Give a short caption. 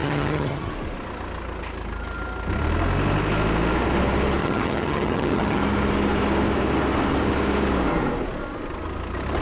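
Cat 420F backhoe loader's diesel engine working under load, its pitch rising and falling repeatedly as the machine drives and pushes snow with a front pusher blade.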